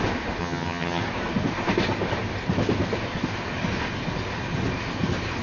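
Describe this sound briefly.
Express passenger train running along the track, heard from an open coach doorway: a steady rumble and rush of wheels on rail, broken by irregular clicks and knocks as the wheels pass rail joints.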